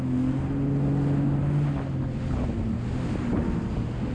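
Jet ski engine running at speed, a steady drone whose note drops slightly about two seconds in, with wind buffeting the microphone and water rushing past the hull.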